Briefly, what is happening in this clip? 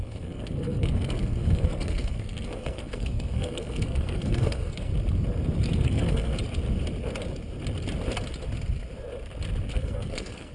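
KHS Lucky 7 downhill mountain bike ridden fast down a dry dirt trail, heard from a helmet camera: tyres running over dirt and rock with steady rattling and knocking from the bike, under a low wind rumble on the microphone.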